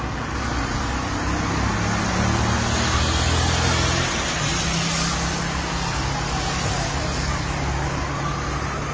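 Road traffic with a low vehicle engine rumble, loudest about two to four seconds in. From about halfway, an emergency siren wails, its pitch sliding slowly down, back up and down again.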